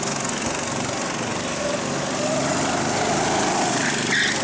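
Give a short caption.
Go-kart's small engine running hard, its pitch rising and falling again and again as the throttle opens and eases through the slalom.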